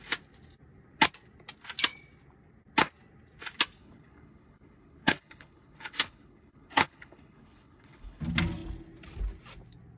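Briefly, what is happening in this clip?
Small gun fired at a paper target.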